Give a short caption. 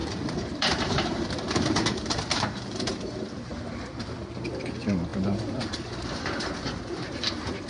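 Domestic pigeons cooing in low, repeated warbles. Scattered short clicks and rustles come from a pigeon being handled.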